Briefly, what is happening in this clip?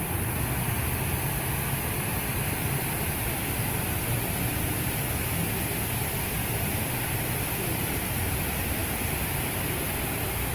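Steady rush of water from the 9/11 Memorial's reflecting-pool waterfall, pouring down the pool's stone walls into the basin.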